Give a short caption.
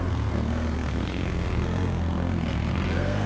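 ATV engine running under load while climbing through snow, its pitch rising and falling with the throttle.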